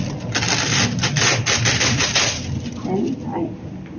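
A thin sheet of metallic laminating foil crinkling and rustling as it is handled, a quick run of crackles for about two seconds that dies down near the end.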